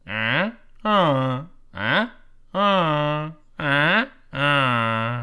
Sound effects > Human sounds and actions
not excited sounds
male, thinking, depressed, human